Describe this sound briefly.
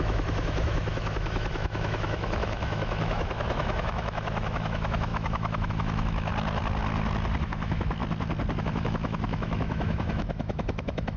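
Bell UH-1H Huey firefighting helicopter flying and hovering close by: its turboshaft engine and two-blade main rotor run steadily, with a continuous rotor beat.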